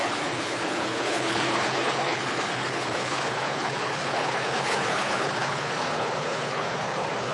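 A pack of GM crate late model dirt race cars running laps together, their V8 engines blending into one steady, loud drone.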